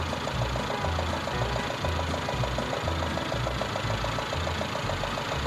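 Farm tractor engine, a red International, idling steadily with an uneven low throb and a fast, even ticking, heard through a worn VHS tape transfer.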